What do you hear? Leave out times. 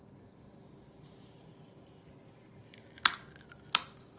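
Clear plastic iPod shuffle packaging case crackling and snapping as its clear seal sticker is picked at and peeled away.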